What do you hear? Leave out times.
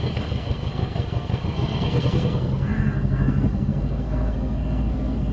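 An engine running steadily, a low rumble with a fast even pulsing.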